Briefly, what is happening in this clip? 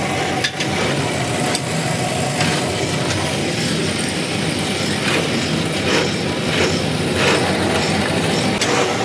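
Drill press running and boring rivet holes through brake-lining material: a steady motor hum with a rasping, scraping cut. Many short sharp clicks through the latter part.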